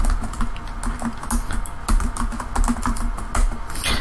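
Computer keyboard being typed on, a quick irregular run of key clicks as a word is entered.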